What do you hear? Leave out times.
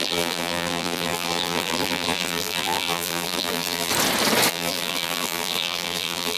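An egg frying in a pool of hot oil in a wok: a steady sizzle thick with fine, rapid crackling and popping.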